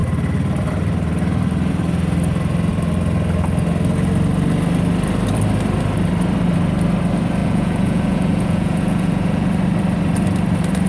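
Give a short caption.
Golf cart's small engine running steadily as it drives along.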